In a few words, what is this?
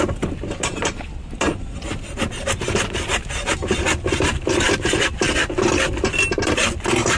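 spatula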